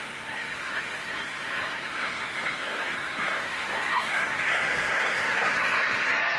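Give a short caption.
Märklin HO-scale model freight trains running on the layout track, a steady rolling noise of wheels on the rails.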